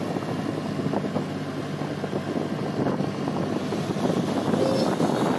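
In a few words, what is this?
vehicle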